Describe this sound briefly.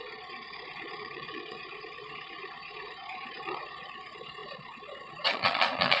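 Bobcat backhoe loader's engine running steadily while the backhoe digs.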